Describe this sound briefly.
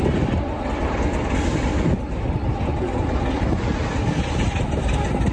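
Class 47 diesel locomotive's Sulzer twelve-cylinder engine running close by as the loco moves slowly past, with a light regular ticking.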